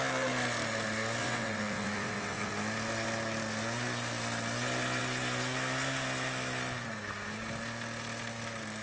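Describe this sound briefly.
Radio-controlled model P-51 Mustang's engine running on the ground.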